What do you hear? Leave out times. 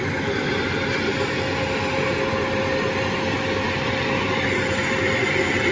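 A rice combine harvester, the 115PRO, running steadily under load as it cuts and threshes standing rice.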